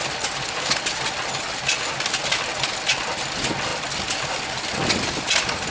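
Large single-cylinder horizontal stationary engine running slowly, its flywheel turning, with sharp beats coming unevenly, about every half second to a second, over a steady low running sound.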